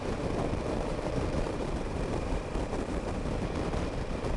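Motorcycle cruising at highway speed, about 85 km/h: steady wind rush on the microphone mixed with engine and road noise.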